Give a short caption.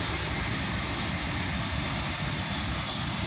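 Freight wagons of an Indian Railways goods train rolling past on the rails: a steady loud rumble and clatter of steel wheels.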